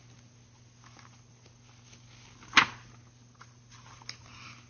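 Page of a hardcover picture book being turned: faint rustling of paper, with one sharp snap about three seconds in and a few soft taps around it.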